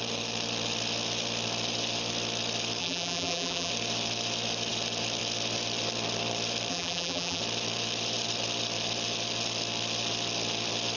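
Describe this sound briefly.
Craftsman snowblower's engine running steadily under load while clearing snow and throwing it out of the chute, picked up close by a camera mounted on the handlebars.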